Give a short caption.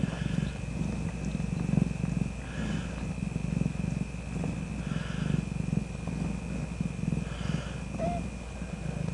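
Tortoiseshell mother cat purring steadily while she lies with her newborn kitten.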